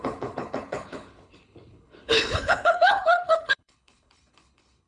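A person laughing in quick, repeated bursts that fade over the first second; then a louder, high-pitched fit of laughter from about two seconds in that cuts off suddenly near four seconds.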